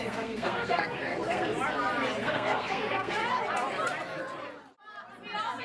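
A roomful of people talking over one another, many voices at once with no single one standing out. The sound cuts out abruptly about four and a half seconds in, then the chatter resumes.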